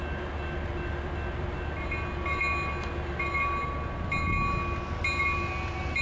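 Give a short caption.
Sounder commuter train rumbling steadily at the station platform.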